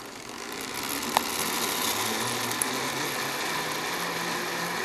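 Zip-line trolley pulleys rolling along a steel cable: a steady mechanical whirr that builds up within the first second and holds, with a sharp click about one and a half seconds in.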